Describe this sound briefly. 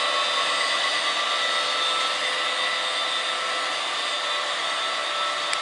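Industrial drum vacuum running steadily, a loud rushing noise with a high whine.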